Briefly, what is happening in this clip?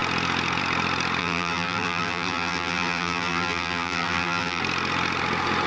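Massey Ferguson tractor's diesel engine running steadily under load as it tows a sand-laden trolley through soft wet sand.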